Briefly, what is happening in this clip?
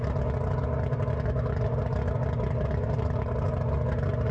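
Two-stroke outboard boat engine idling steadily and loud.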